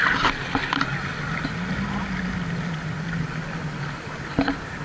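Motorboat engine running at low speed as a steady low hum that rises slightly about one and a half seconds in, with water washing along the hull. Two short knocks sound about half a second in and near the end.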